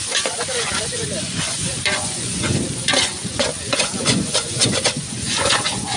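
A ladle stirring and scraping through thick tuna thokku in a large metal pot, in uneven strokes, while the hot mixture sizzles over the fire as eggs are worked in.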